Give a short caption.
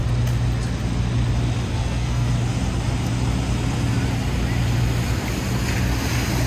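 Rainy city street ambience: rain and traffic noise over a constant low hum.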